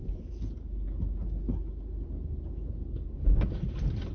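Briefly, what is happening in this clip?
Car engine, heard from inside the cabin, pulling the car slowly over a steep culvert hump on a rough dirt road.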